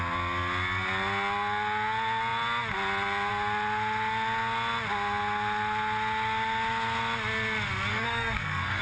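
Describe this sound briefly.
Motorcycle engine pulling hard on track.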